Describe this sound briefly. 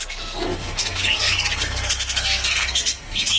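A flock of budgerigars chattering and chirping without a break, a busy mix of warbles and squawks, with the odd flutter of wings as a bird takes off.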